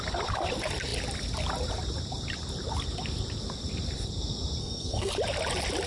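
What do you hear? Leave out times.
Stand-up paddleboard paddle strokes.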